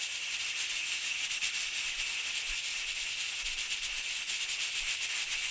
Soundscapes > Indoors
Pressure cooker working Panela de pressão
domestic-sounds, paneladepressao, pressurecooker